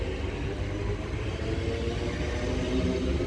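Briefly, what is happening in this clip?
Electric multiple-unit train pulling away from the platform, its traction motors whining in repeated rising steps as it gathers speed over a low rumble from the wheels.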